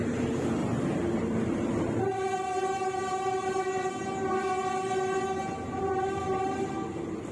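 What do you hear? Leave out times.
Philippine National Railways diesel-hauled passenger train passing at close range, its engine and wheels rumbling.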